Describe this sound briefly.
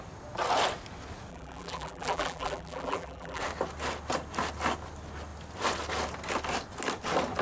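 Fillet knife scraping and tapping against a plastic cutting table as a sheepshead fillet is skinned and trimmed: an irregular run of short scrapes and sharp taps.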